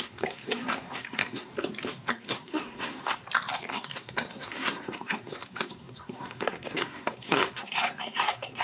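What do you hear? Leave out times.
Close-miked eating sounds of a person biting and chewing steamed whelk meat: dense, irregular sharp clicks and smacks from the mouth.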